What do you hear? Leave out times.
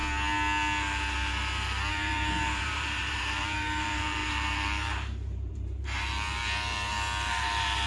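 Cordless electric hair clippers buzzing steadily as they cut a man's hair.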